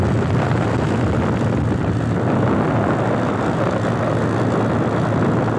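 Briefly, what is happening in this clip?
Engine of a moving vehicle running steadily at road speed, a low hum under continuous wind and road noise.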